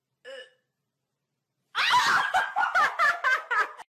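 A woman laughing: a short vocal sound near the start, then from about two seconds in a loud, rapid string of laughs, several pulses a second, cut off at the end.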